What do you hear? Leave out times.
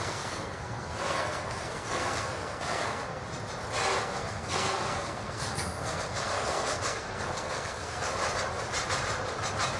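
Double-stack intermodal container train's well cars rolling past close by: a steady rumble of steel wheels on rail, broken by many sharp clicks and clacks as the wheels pass over rail joints.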